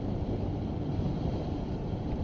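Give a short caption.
Wind buffeting the microphone of a camera on a road bike descending at speed: a loud, steady, low rumble.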